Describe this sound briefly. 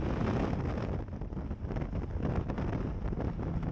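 Front-wheel-drive dirt track race car's engine heard from inside the cockpit under heavy wind and dirt road noise. The engine note climbs as the car pulls down the straights.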